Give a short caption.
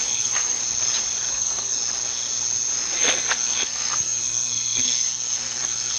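Night-time cricket chorus: a steady high-pitched trill.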